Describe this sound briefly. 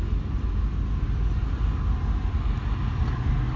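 Low, steady rumble of freight cars (covered hoppers and tank cars) rolling past a grade crossing, heard from inside a car's cabin.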